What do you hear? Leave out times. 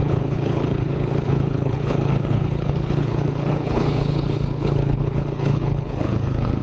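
Suzuki Raider R150's single-cylinder four-stroke engine running while the motorcycle is ridden, picked up close by a helmet chin-mounted microphone. The engine note is mostly steady and shifts a little in pitch with the throttle a few times.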